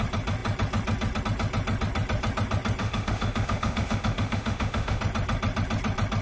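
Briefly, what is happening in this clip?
Outrigger fishing boat's engine idling with a steady, rapid, even pulse.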